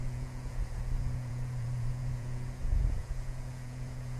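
Cabin drone of a Beechcraft Baron G58 in flight: its twin Continental IO-550 six-cylinder engines and propellers hum steadily at one low pitch.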